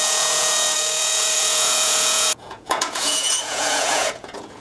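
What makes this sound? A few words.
drill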